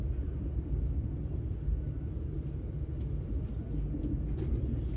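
Steady low rumble of a CRH high-speed train running along the track, heard from inside the passenger cabin, with a few faint clicks.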